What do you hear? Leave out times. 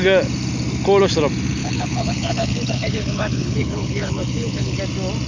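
Intermittent talking over a steady low engine hum that runs without a break.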